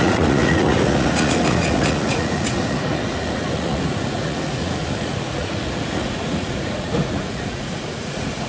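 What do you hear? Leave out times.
Double-deck electric tram passing on street track.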